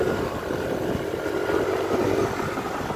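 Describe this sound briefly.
A moving vehicle's engine and road noise, with wind on the microphone.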